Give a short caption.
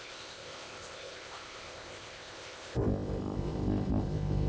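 Heavy rain pouring steadily.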